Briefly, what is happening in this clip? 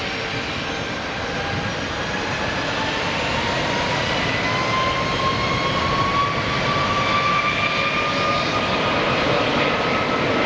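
Jet airliner's engines spooling up for takeoff.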